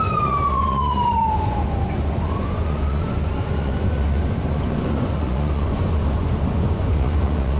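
Emergency-vehicle siren wailing: one tone that falls slowly over about two seconds, then rises again and fades away. Under it runs the steady low sound of the bus's Caterpillar C13 diesel engine.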